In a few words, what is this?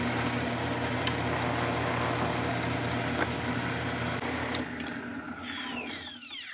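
drill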